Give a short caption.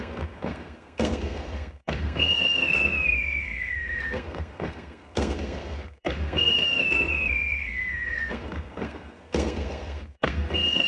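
Fireworks.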